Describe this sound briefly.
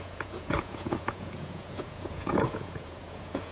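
Two white-tailed deer bucks sparring on snow: irregular clicks and knocks of antlers and hooves, growing busier.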